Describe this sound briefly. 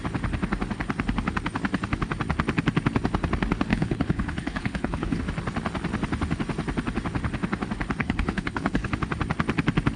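Helicopter in flight.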